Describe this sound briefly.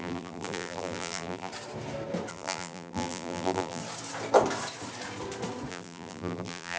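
Pink foam insulation boards squeaking and rubbing against each other as they are pushed and slid into line.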